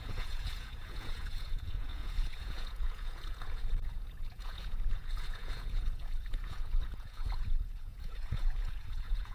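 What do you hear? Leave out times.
Shallow seawater sloshing and splashing around a camera held at the surface.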